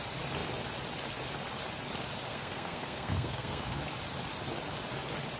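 Prawn curry simmering in a pan on the stove: a steady sizzling hiss.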